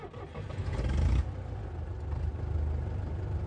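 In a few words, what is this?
tractor engine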